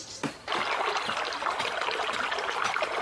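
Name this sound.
stream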